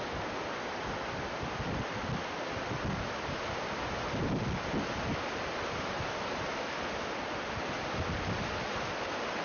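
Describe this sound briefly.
Mountain river rushing over rocks and boulders: a loud, steady rush of water with occasional low surges.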